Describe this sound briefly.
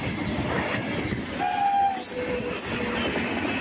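An EMU local train and an express train passing close by at speed.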